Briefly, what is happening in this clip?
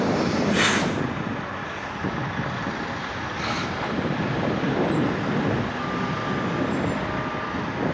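Diesel engine of a Ford L9000 dump truck running loud as the truck drives off after loading.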